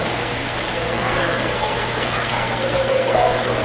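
Water running and trickling steadily into a shallow aquarium tank, over a constant low hum.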